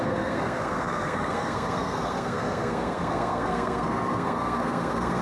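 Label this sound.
motorcycle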